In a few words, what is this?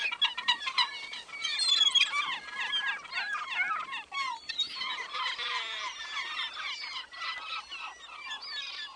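surf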